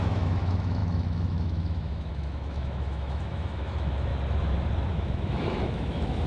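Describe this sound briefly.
Classic cars driving past with a steady low engine and exhaust rumble.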